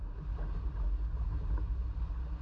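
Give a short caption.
Wind buffeting the microphone and water rushing past the hull of a sailboat under way, a steady low rumble with a hiss of water.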